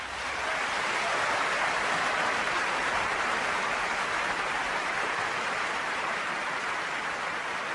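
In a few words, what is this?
applause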